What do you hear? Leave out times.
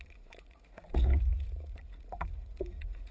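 Water sloshing and splashing around a camera on a speargun as it moves in and out of the surface, heard muffled through the waterproof housing.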